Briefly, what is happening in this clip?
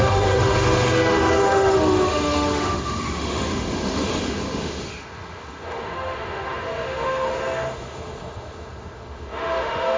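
A train horn sounds a series of blasts with several tones at once.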